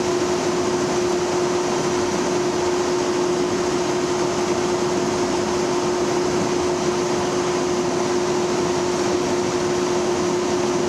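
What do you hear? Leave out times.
BR Class 37 diesel-electric locomotive running under power, a steady engine drone with a strong constant hum.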